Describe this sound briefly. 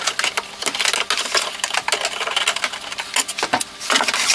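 Metal spanners and brass plumbing fittings clinking and clattering, a fast, irregular run of sharp clicks and knocks as the fittings are handled and worked onto copper pipe.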